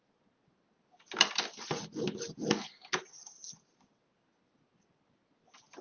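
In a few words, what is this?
paper trimmer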